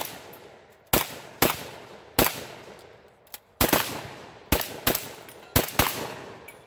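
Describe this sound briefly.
Rapid shotgun fire.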